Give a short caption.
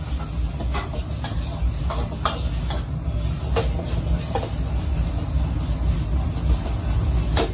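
Pad Thai rice noodles sizzling in a wok over a gas wok burner.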